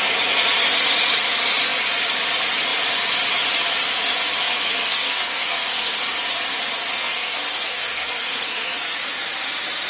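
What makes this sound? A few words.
fountain firework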